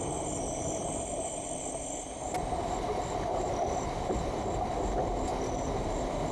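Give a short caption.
Amazon rainforest soundscape: rows of rhythmic, high-pitched chirping calls over a steady low hum and a rough, noisy layer in the lower middle.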